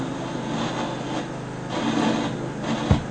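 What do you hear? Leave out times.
Steady low hum of background room or sound-system noise.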